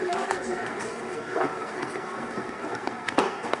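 Trading cards being handled: soft sliding and scattered light clicks and taps as a stack of cards is squared and sorted on a felt mat.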